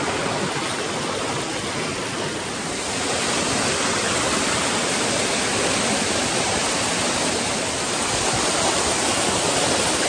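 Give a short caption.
Mountain stream rushing over rocks and small cascades.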